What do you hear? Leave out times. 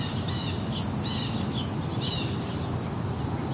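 City park ambience: a steady, shrill chorus of insects, with small birds chirping now and then over a low, steady rumble of city traffic.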